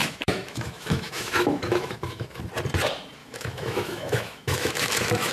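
Packaging being torn and unpacked by hand: plastic mailer bag and cardboard box rustling and crinkling in short, irregular bursts. Near the end there is a longer spell of crinkling plastic with a sharp knock, as a plastic-wrapped motorcycle air filter comes out of its box.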